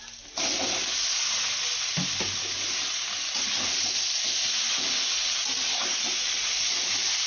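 Raw mutton pieces hitting hot oil and browned onions in an iron kadhai: a loud sizzle that starts suddenly about half a second in and keeps going, with a few clicks and scrapes from the spatula stirring the meat.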